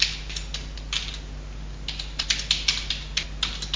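Computer keyboard typing: faint keystroke clicks, a few scattered at first, then a quicker run of keystrokes in the second half.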